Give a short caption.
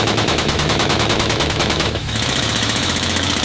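Fully automatic rifle fire.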